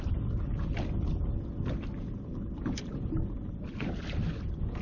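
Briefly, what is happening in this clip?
Wind rumbling on the microphone over water lapping against a bass boat's hull, with scattered light clicks and a faint steady hum.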